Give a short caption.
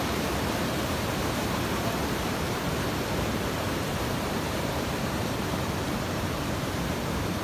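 Rushing mountain stream: white water tumbling over boulders and churning into a rock pool, a steady, even rush.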